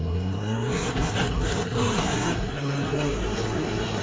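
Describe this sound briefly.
A vehicle doing a burnout: the engine revs up and is held at high revs while the spinning tyres hiss and squeal.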